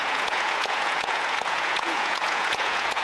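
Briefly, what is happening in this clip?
Large concert-hall audience applauding steadily and at length.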